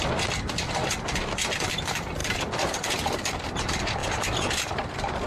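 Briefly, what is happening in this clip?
Wind rumbling over the microphone on an open deck, with the luffing mainsail flapping and crackling as it spills the wind.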